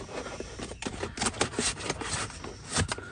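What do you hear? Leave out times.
Irregular light clicks, taps and rustling of hands handling and pressing on the plastic base of an Evenflo Gold rotating car seat while securing the seat belt in it.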